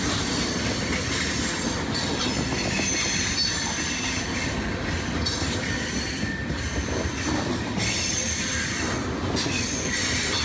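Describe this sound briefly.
Norfolk Southern freight train rolling past: a steady rumble of wheels on rail, with a high-pitched wheel squeal that comes and goes and some clacking over rail joints.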